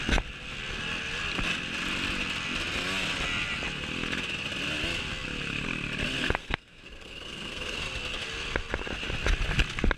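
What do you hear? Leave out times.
Off-road racing motorcycle engine revving up and down under hard riding, the pitch rising and falling with throttle and gear changes.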